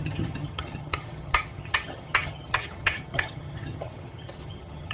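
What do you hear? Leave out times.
Stainless steel mixing bowl clinking and knocking against a plate as sauced chicken pieces are tipped and shaken out of it.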